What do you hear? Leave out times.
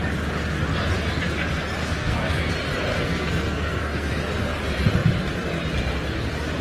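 Horse cantering on a grass show-jumping course under a murmur of spectators' voices and a steady low rumble.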